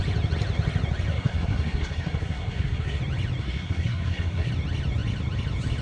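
A small engine running steadily at a fast, even idle.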